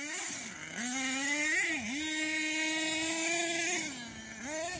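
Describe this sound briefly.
HPI Savage 4.6 nitro RC truck's small two-stroke glow engine running, its pitch rising and falling over and over as the throttle is opened and closed while the truck drives.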